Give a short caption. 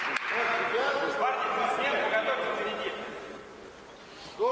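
Footballers shouting to one another during an indoor five-a-side game, echoing in the hall, with a few sharp thuds of the ball being kicked.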